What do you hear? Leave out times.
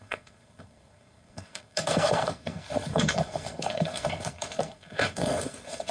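Plastic shrink-wrap being torn and crumpled off a cardboard trading-card hobby box, a continuous crackle with several sharp snaps of the film.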